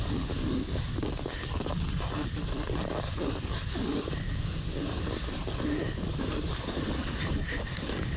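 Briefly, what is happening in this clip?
Wind rumbling on the microphone, with the snowboard scraping and hissing over snow as it slides downhill, steady throughout.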